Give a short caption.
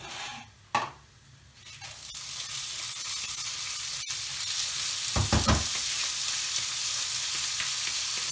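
Rice and orzo frying in hot butter and oil in a frying pan.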